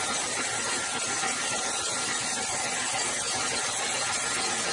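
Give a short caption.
Horizontal band sawmill blade running through a large log, a steady mechanical hiss and whine with no break.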